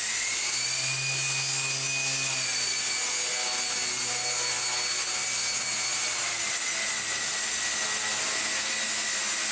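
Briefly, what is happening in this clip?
Brushless motor spinning a small RC airplane propeller.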